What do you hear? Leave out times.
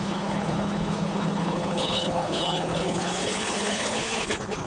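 Car engines heard from inside one of two racing cars, a Mitsubishi Lancer Evolution X among them.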